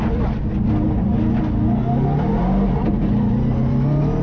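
Subaru Impreza WRX STI rally car's turbocharged flat-four engine at full throttle, its pitch climbing, dropping back and climbing again as it shifts up through the gears.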